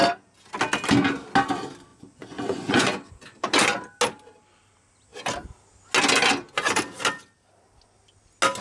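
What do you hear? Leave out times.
Metal scrap clattering and scraping as hot-plate griddle plates and a takoyaki plate are shifted around in a pile of appliance scrap: several bursts of rattling knocks with short pauses between them.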